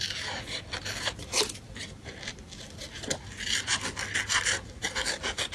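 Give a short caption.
Small craft scissors fussy cutting around a stamped image in white cardstock: a faint run of short snips.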